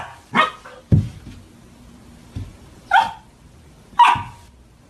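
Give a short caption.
A puppy yapping at its own reflection in a mirror.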